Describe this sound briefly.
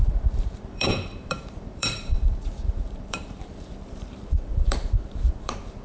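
A metal spoon stirring mashed potatoes in a glass mixing bowl.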